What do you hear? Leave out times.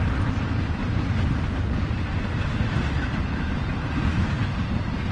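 Train passing at length, its railroad cars rolling over the rails with a steady, unbroken rumble.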